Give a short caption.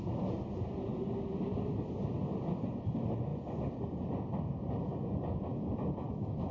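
Tokyu Toyoko Line electric commuter train running on rails, heard from inside a car: a steady rumble with wheels clacking over rail joints.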